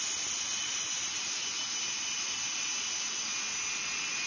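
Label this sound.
jet engine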